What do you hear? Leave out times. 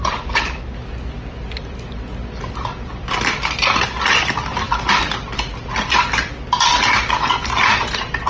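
Toy kitchen dishes and utensils clattering as they are handled, in three bouts of irregular clicks and knocks with short pauses between.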